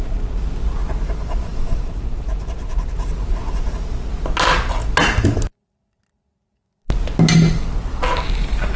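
Steady low hum with two short scraping clicks a little past the middle, then about a second and a half of dead silence where the audio cuts out, followed by one more click.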